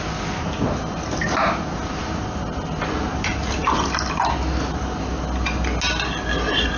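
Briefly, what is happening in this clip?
Metal spoon stirring cherry syrup in a glass bowl, clinking irregularly against the glass as water is mixed in to thin the syrup.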